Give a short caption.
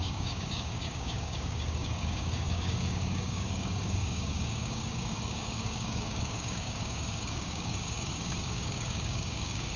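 Steady outdoor background: a low rumble and a high hiss.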